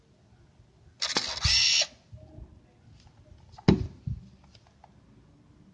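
Olympus AZ-1 Zoom compact film camera: a click about a second in, then its small electric motor whirs for under a second and stops sharply. A couple of seconds later there is a single sharp knock and a few light clicks as the camera body is handled.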